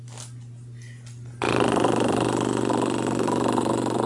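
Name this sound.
rasping noise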